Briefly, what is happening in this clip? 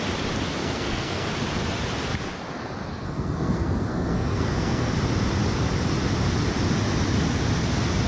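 A creek in flood, high and rising at about 1500 cfs: a steady rush of fast, muddy whitewater.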